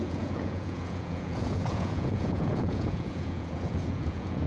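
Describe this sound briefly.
Hitachi ZAXIS 870 high-reach demolition excavator's diesel engine running steadily under load as its attachment tears into a concrete tower block, with crunching concrete and clattering falling debris.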